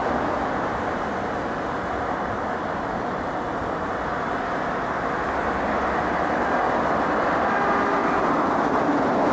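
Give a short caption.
Electric trains running past on the tracks: a steady rumble of steel wheels on rail.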